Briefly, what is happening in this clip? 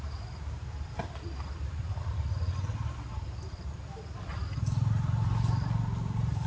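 Insect chirping outdoors.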